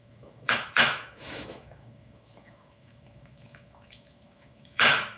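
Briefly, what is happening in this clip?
Maltese dog eating from a metal spoon: chewing and smacking.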